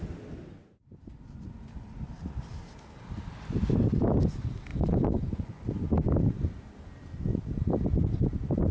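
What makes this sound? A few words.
wind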